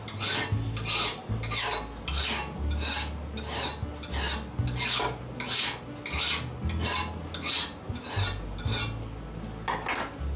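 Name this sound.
file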